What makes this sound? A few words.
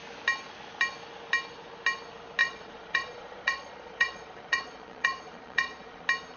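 train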